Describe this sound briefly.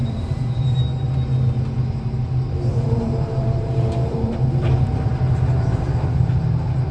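Inside a Budapest Metro M4 train (Alstom Metropolis): a steady low electric hum throughout.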